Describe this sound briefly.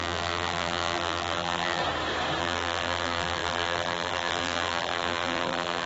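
Shallow river water flowing, a steady rushing babble, with a low rumble underneath that comes and goes.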